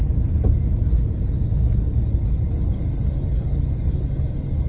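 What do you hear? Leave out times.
Low, steady motor-vehicle rumble.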